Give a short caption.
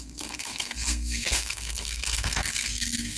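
Small product packaging being crinkled and torn open by hand: a run of irregular crackles and rustles.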